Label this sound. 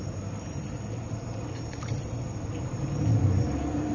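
outboard motor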